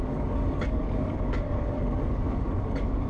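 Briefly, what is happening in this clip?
Steady road and engine rumble inside a car cruising on a highway.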